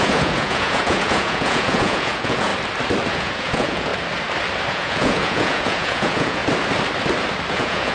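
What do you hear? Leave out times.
Fireworks and firecrackers going off in a dense, continuous crackle.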